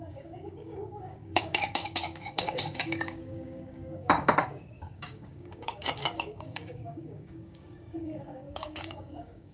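A metal spoon clinking and scraping against a glass bowl and a metal pan while milk pudding mixture is spooned and poured, in several short clusters of clinks.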